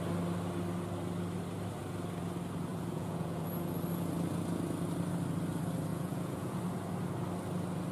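Heavy diesel tronton truck loaded with concrete U-ditch segments, its engine running in a steady low drone as it climbs slowly under load, with other traffic passing close by.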